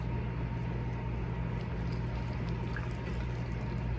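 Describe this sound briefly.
Warm strawberry gelatin mixture poured slowly from a glass cup onto a poked sheet cake: a faint, soft liquid trickle over a steady low hum.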